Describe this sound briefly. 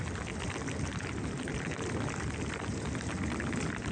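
Steady splashing and lapping of sea water, with many small scattered splashes.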